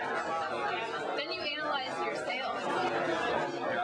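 Chatter of many people talking at once in a room, with overlapping voices throughout.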